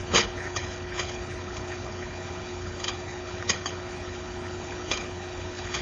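Light, irregular clicks and taps of a ceramic bowl and lacquer brush being handled in gloved hands, with a quick cluster of them near the end. A steady faint hum runs underneath.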